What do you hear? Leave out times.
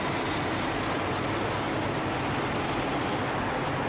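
Diesel semi trucks running steadily at low speed, one tractor-trailer backing slowly past at close range, with a constant engine and mechanical noise that does not let up.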